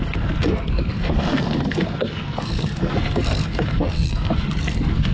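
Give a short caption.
Small waves slapping and splashing against a jetski's hull in a steady run of irregular knocks, over a low rumble of wind on the microphone.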